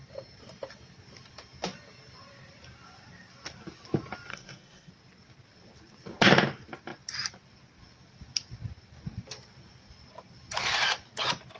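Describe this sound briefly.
Irregular clicks, taps and light knocks of hands handling wires, a connector and plastic and metal parts inside an opened LCD projector.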